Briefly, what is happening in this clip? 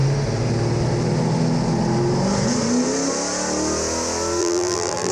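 Holley-carbureted GM 604 crate small-block V8 in a race car making a wide-open-throttle pull on a chassis dyno.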